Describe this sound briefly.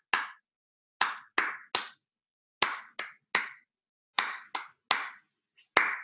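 A person clapping hands in sets of three quick claps, about seven sets, with a short pause after each set. The third clap of each set is the cue to read a word aloud.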